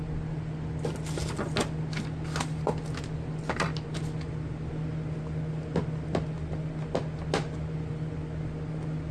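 Clear acrylic stamp and block handled, with crackly plastic clicks, then four sharp clicks about two to five seconds later as the acrylic block is pressed and tapped onto an ink pad. A steady low hum underneath.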